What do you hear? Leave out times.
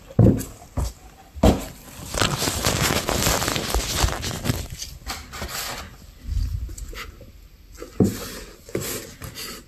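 Cardboard boxes handled by hands in nitrile gloves: irregular knocks, taps and scrapes.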